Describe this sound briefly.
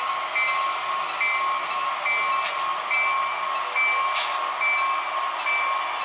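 HO scale model diesel locomotives passing under sound-decoder power.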